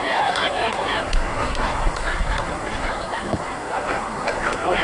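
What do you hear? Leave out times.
Distant, wordless shouting from players across an outdoor soccer field.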